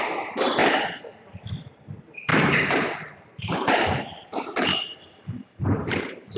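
Squash rally: the ball cracking off rackets and the court walls in sharp, echoing thuds about once a second, with brief squeaks of shoes on the wooden floor between shots.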